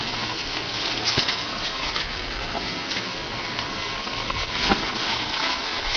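Two French bulldog puppies wrestling inside a fabric play tunnel: scattered scuffs, paw scrabbles and rustles of the tunnel cloth over a steady hiss, with the loudest knock about five seconds in.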